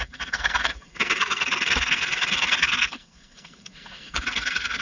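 Scratchy scraping and rubbing of hands working on a hard black plastic lock housing, in two stretches of about two seconds each.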